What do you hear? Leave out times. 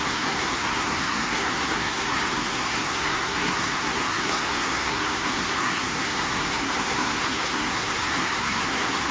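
Steady rush of a rocky stream below a waterfall, water pouring and splashing over boulders.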